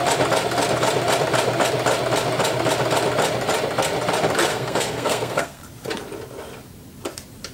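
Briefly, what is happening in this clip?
Singer Heavy Duty sewing machine stitching a tight zigzag bar tack through nylon webbing and pack cloth, running in three spells with short pauses.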